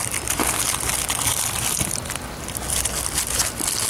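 Wrapper of a pack of Tigre E-4 firecrackers being crinkled and torn open by hand, a steady run of small papery crackles.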